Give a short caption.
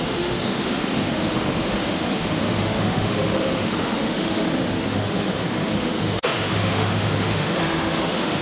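Steady rushing of shallow water flowing down a sloped walkway, an even, loud wash of water noise.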